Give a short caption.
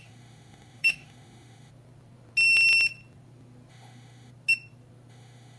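Wireless touch alarm keypad beeping as its keys are pressed.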